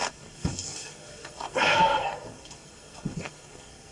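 A short, breathy vocal sound about two seconds in, over quiet room tone, with a few faint clicks.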